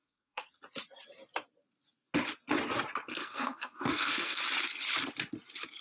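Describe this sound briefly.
Paper and plastic packaging crinkling and rustling as hands dig through wrapping and bubble wrap in a shipping box.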